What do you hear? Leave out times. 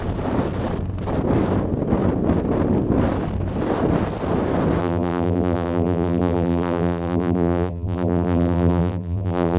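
Albatross runabout's Coventry Climax engine running steadily at speed, under a rush of wind on the microphone and water along the hull, with frequent knocks as the boat slaps through waves.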